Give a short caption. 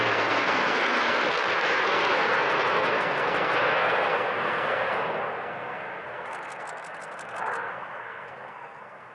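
Airbus A400M Atlas transport's four turboprop engines flying low past.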